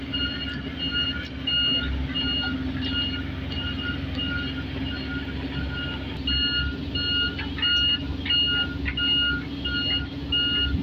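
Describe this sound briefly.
Diesel engine of a Komatsu hydraulic excavator running, with a machine's warning alarm beeping rapidly and evenly in a high tone.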